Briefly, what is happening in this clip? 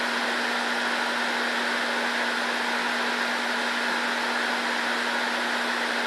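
Steady fan noise: an even hiss with a constant low hum, unchanging throughout.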